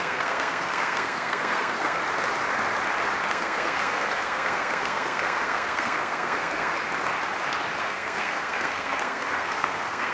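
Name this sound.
applause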